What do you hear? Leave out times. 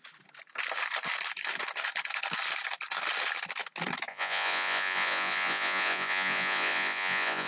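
A plastic shopping bag and newspaper wrapping crinkling and rustling as an item is pulled out and unwrapped, full of sharp crackles.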